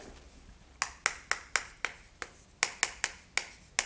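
Chalk striking a chalkboard as characters are written: a quick run of sharp clicks, about four a second, starting about a second in.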